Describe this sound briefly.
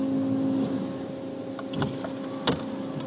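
Steady electric motor hum of automatic car wash machinery, heard muffled from inside the car.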